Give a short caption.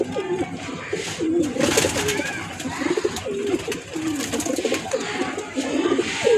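Several domestic high-flying pigeons cooing in their loft, overlapping coos that waver up and down in pitch.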